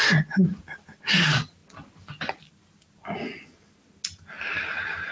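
A quiet pause with a few short, faint breaths and a single sharp click about three and a half seconds in.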